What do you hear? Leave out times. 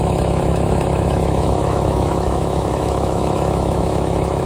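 Go-kart engine running steadily at speed, with a rough noise beneath it from the tyres on a gravel road.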